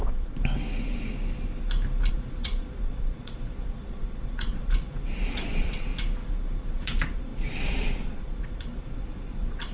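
Scattered sharp clicks from a computer mouse and keyboard, about a dozen spread unevenly, some close together in pairs.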